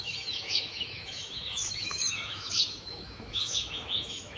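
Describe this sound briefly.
Many birds chirping and calling at once, faint: a dense, overlapping stream of short high calls.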